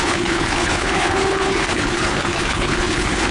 niederfinow, lieper schleuse: fountain - the city, the country & me: fountain in front of boat lift
fountain with gurgling overflow drain
the city, the country & me: may 10, 2014